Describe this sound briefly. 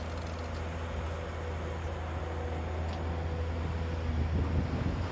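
JCB crawler excavator's diesel engine running under load.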